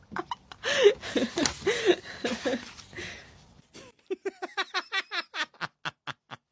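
A person laughing: a few seconds of giggling, then a quick run of short ha-ha pulses, about five a second, that die away near the end.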